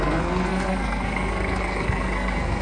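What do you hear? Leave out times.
Scania P94 truck engine running steadily while its Palfinger PK 29002 hydraulic loader crane is operated.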